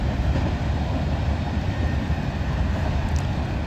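Loaded coal hopper cars of a freight train rolling past a grade crossing, a steady rolling noise of steel wheels on rail.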